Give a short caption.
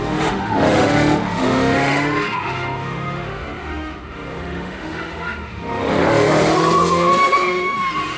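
Pickup truck doing donuts.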